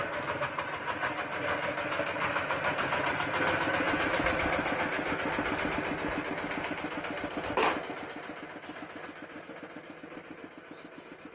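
A nearby engine running with a fast even beat, swelling and then fading away. A sharp click sounds about seven seconds in.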